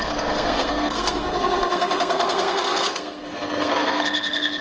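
Wood lathe spinning a walnut blank while a 10 mm parting tool hollows out the end grain, giving a fast, even chatter over the lathe's running tone. The cut eases off briefly about three seconds in, then resumes.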